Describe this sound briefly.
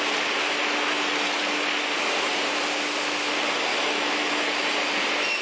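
Beam saw with an 11 kW saw motor running steadily: a loud, even rushing noise over a low steady hum, with no break.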